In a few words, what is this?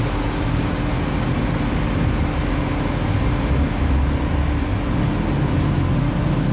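car engine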